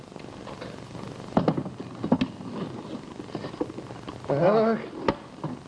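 A few sharp knocks, at about one and a half, two and a half and five seconds in, from the wooden box being handled at the table. A man's short vocal exclamation comes a little before the last knock.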